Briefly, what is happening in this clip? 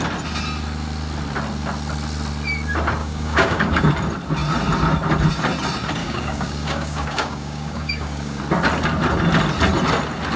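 Samsung SE350LC-2 excavator's replacement diesel engine, run without its engine cover, working under load with its hydraulics. The bucket scrapes and grinds through broken rock in repeated stretches.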